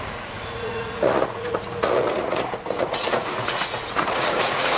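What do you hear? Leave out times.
Excavator engine running with a wavering whine while its bucket tears into a wood-frame house's roof.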